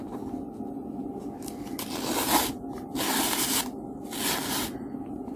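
Three short scraping rustles as a ribbon is worked through the side hole of a foam craft mask and the mask is handled.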